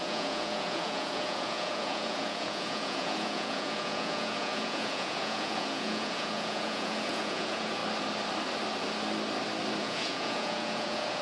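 Steady whirring hum of an electric motor running at a constant pitch and level, with no change.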